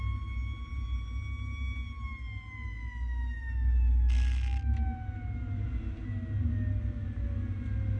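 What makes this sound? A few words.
siren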